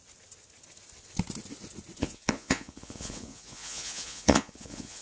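Metal parts of an old screw bottle jack being handled on a wooden bench: several clicks and knocks as the bearing races come off the screw and are set down, a stretch of cloth rubbing, then one loud knock near the end.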